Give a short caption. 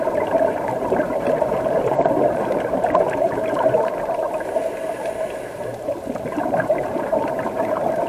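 Scuba diver's breathing heard through an underwater camera housing: a steady bubbling, gurgling wash of exhaled bubbles.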